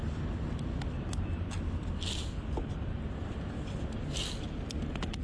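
Street traffic: a steady low rumble of passing road vehicles, with two short hisses about two and four seconds in, and scattered small clicks.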